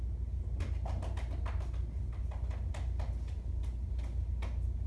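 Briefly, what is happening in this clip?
Steady low room hum.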